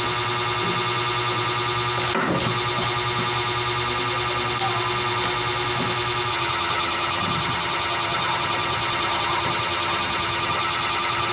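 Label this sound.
hum and click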